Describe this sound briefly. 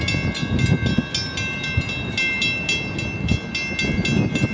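Freight train of covered hopper cars rolling steadily through a level crossing, with wheels clacking and rumbling in uneven pulses over the rail joints. Steady high ringing from the crossing bell runs alongside.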